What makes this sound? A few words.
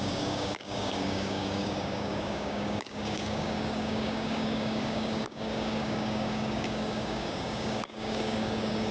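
hum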